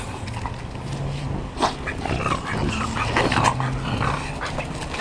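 French bulldogs growling and grunting in play as they run, over irregular crunching of footsteps on wood-chip mulch.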